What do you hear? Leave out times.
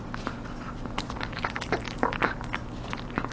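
Short-haired Chihuahua gnawing a home-dried duck knee-joint treat: irregular crunching and cracking as its teeth break the crisp, dried cartilage and bone.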